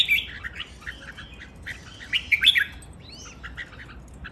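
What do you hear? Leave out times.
Caged red-whiskered bulbul singing: short, bright chirpy phrases one after another with brief pauses between them.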